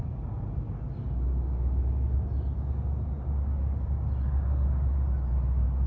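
Jet engines of an Airbus A319 airliner taxiing in toward the gate, a steady low rumble that grows louder about a second in and then holds.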